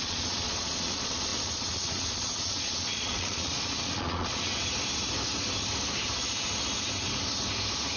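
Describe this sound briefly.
Abrasive blast cabinet gun hissing steadily as compressed air and grit strip old paint and rust from a metal part of an antique electric chisel.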